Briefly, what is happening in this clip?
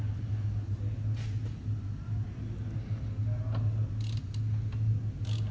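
Car service workshop under a lifted car: a steady low hum, with scattered sharp clicks and clinks of hand tools and parts as a mechanic works at an access opening in the car's undertray.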